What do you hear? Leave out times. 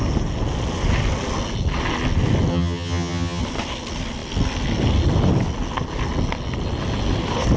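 Mountain bike rolling fast down a dirt trail.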